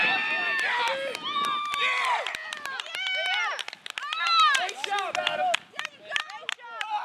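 Several men shouting and yelling over one another, with many short sharp clicks scattered throughout.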